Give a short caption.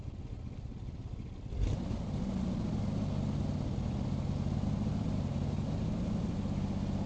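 Engine driving a circular sawmill, running steadily.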